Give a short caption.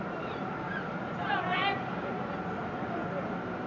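Indoor soccer dome ambience.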